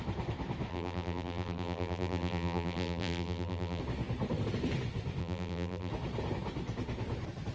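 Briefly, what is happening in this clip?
Express train under way behind twin EMD diesel locomotives.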